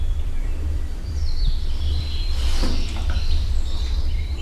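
Small birds chirping in short high calls through the middle and latter part, over a steady low outdoor rumble, with a brief rustle about two and a half seconds in.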